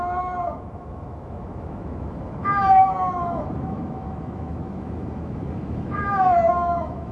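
Snow leopard calling three times, each a long pitched wail that drops at its end. It is a mating-season call, by which a female in breeding condition tells a male to come and join her.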